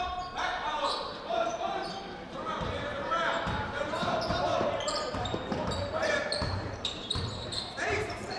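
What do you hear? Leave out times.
Indoor basketball game: a basketball bouncing on the gym floor amid players' and spectators' voices and calls, echoing in the large hall.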